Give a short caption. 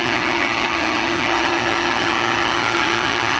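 Shortcar race car's motorcycle engine heard from the cockpit: held at steady high revs on the grid.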